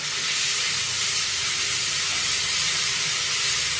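Steady sizzling hiss of an onion, tomato and spice masala frying on a gas stove, tomatoes just added to the fried onions.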